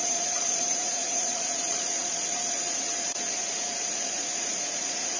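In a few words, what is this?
vacuum cleaner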